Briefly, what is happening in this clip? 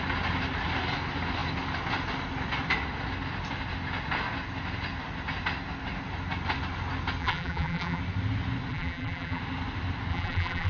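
A train running on the line.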